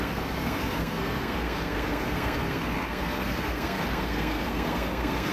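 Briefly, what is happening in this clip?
A sawmill line running: log chain conveyors and a PR Forta 630 twin-shaft circular-saw canter, its electric motors and blades turning, make a loud, steady mechanical din with a steady hum.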